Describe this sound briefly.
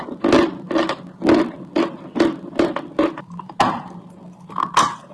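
Close-up crunching as a person bites into and chews dry chalk: a fast run of sharp, crisp crunches in a chewing rhythm.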